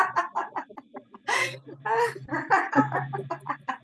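A woman laughing in a rapid staccato run of short 'ha' pulses, with a couple of longer open-mouthed laughs: deliberate laughter-yoga laughter done as an exercise while she twists her body.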